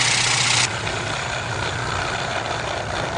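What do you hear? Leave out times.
Wood lathe running with a hand-held turning tool cutting into a spinning oak bowl, over the steady hum of the lathe. There are two stretches of loud hissing cut.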